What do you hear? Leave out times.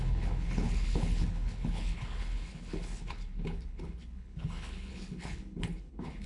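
Hand trowel scraping and smearing grout along the joint between wall and floor tiles, an irregular rubbing and scraping with a few sharp taps of the blade.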